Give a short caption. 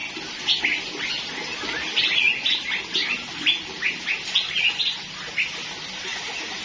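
Several aviary birds chirping and calling in quick runs of short, high notes, over a steady rush of running water.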